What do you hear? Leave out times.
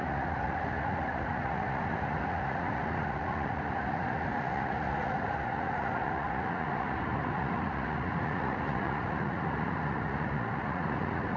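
Keio 8000 series electric commuter train running steadily along the line.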